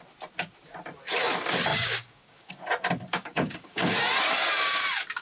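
Power drill running in two bursts of about a second each, driving fasteners to secure a shiplap ceiling board, the motor's pitch dropping as each burst ends. Light knocks and taps come between the bursts.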